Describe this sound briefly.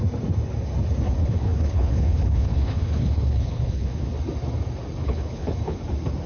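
Saxon narrow-gauge steam train running, its wheels clacking over rail joints above a steady low rumble and hiss.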